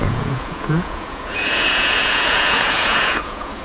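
Air drawn through a vape's atomizer: about two seconds of airy hiss with a thin whistle in it, starting one and a half seconds in.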